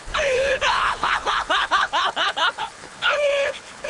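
Shiba Inu screaming in protest while its nails are clipped: a long cry, then a fast run of short rising-and-falling yelps, about five a second, then more long cries.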